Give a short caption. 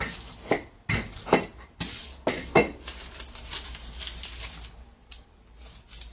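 Wax paper crinkling and rustling as hands smooth and lift it over rolled-out pie dough.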